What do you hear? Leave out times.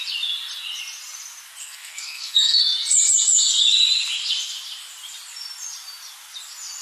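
Songbirds singing.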